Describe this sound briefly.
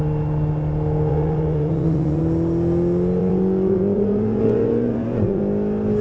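Ferrari 488 GTB's twin-turbo V8 heard from inside the cabin at racing speed, its pitch dropping into corners and climbing again under acceleration, with several sudden pitch jumps at gear changes.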